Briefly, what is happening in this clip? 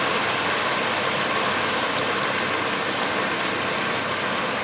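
Hot water poured from a kettle into a hot pot of rice, chorizo and potatoes, the liquid hissing and bubbling steadily.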